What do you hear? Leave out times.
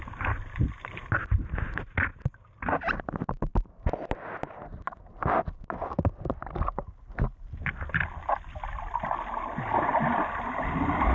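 Sea water splashing and gurgling.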